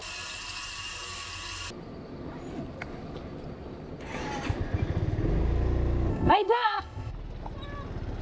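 Hot dogs sizzling in oil in a frying pan for about two seconds, cut off abruptly. About five and a half seconds in, a scooter engine starts and idles with a low rumble, and a voice speaks briefly over it.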